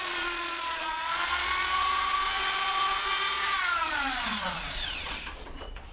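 Small electric rotary tool with a cutting disc running at high speed against a corroded metal cylinder, its whine dipping briefly in pitch about a second in. About four seconds in it is switched off and spins down with a steadily falling whine.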